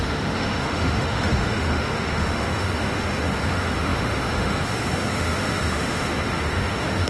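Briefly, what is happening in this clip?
JR East Cassiopeia sleeper train's E26 series passenger cars rolling past on an elevated line, a steady rumble of wheels on rail.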